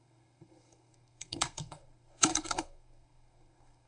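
Typing on a computer keyboard: a few keystrokes about one and a half seconds in, then a quicker, louder flurry of keys about half a second later.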